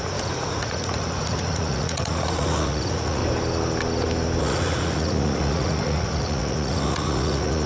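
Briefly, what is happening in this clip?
Crickets chirping steadily in an evenly repeating rhythm, over a steady low hum. A few sharp clicks stand out.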